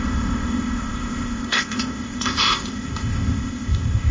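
Metal clinks of a utensil against a tin can as canned corn is spooned out: one loud clink just under two seconds in, then a few softer scraping clinks. A faint steady hum runs underneath.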